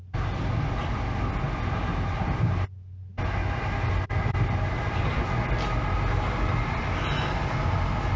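Passenger train running at speed, heard from inside the carriage as a steady rumble. The recording cuts out completely three times: briefly just under half a second in, for about half a second around three seconds in, and briefly again near the end. These cuts are typical of the recording phone's failing microphone.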